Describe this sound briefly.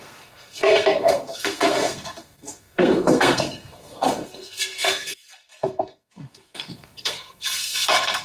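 Irregular clinking and clattering of metal tools and wire against a bonsai pot while the pot mesh and tie-in wires are fitted.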